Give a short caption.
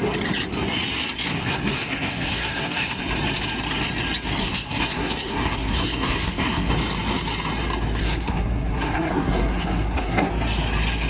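Epiroc (Atlas Copco) hydraulic rock breaker on a Volvo EC210D excavator hammering rock with rapid blows, over the excavator's diesel engine.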